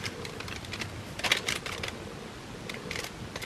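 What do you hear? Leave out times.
Soft, scattered scratching and dabbing of a small paintbrush working wet glue into a paper napkin cut-out laid on a plastic cereal-box liner, in short irregular strokes.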